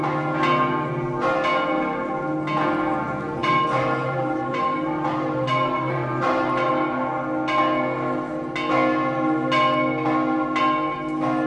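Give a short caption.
Church bells in a campanile ringing the midday peal.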